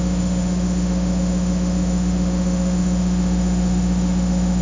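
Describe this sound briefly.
Steady electrical mains hum, a low buzzing tone with higher overtones, over a faint even hiss.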